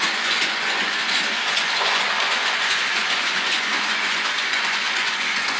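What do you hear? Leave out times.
Model train running on the layout's track out of sight: a steady rattle of wheels and motor with scattered sharp clicks.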